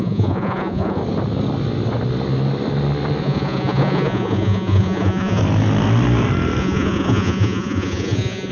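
A pack of small pit bike engines revving together at the starting gate. About four seconds in they launch and accelerate away as one mass of engine noise, loudest around six seconds in.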